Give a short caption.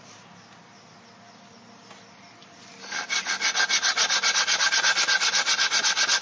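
Hand saw cutting a wooden plank: two short runs of quick strokes, a few single knocks.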